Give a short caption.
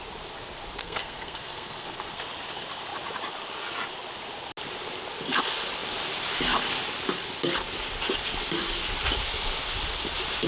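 Running water of a rocky stream, mixed with food frying in a wok and being stirred, with scattered knocks of the utensil against the pan.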